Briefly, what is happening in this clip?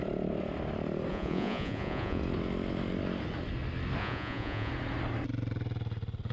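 Yamaha WR four-stroke single-cylinder enduro motorcycle being ridden hard off-road, its engine revving up and down as the rider works the throttle and gears.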